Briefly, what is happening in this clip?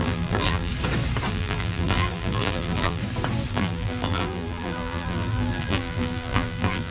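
Corned beef and egg frying and sizzling in a pan while being stirred, with many quick scrapes and clicks of the utensil against the pan.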